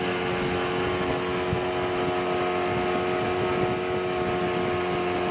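Boat's outboard motor running at a steady speed, a constant hum over the rush of water and wind as the boat travels.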